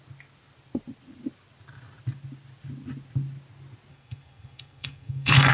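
Tin snips cutting through a strip of perf board: a few faint small clicks, then one sharp, loud crack about five and a half seconds in as the board snaps through.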